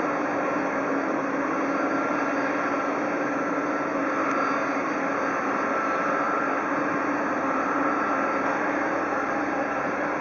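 Jet engines of a Boeing 747 airliner running at taxi power: a steady, even engine noise with a steady whine held through it.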